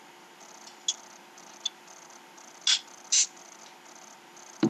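Crown cap being pried off a glass beer bottle with an opener: a couple of light clicks, then a sharp snap as the cap comes off and a short hiss about half a second later. A dull knock near the end.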